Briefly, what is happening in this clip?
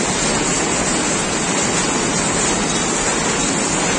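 Several rapier power looms running together, their mechanisms merging into a loud, steady mechanical noise with no breaks.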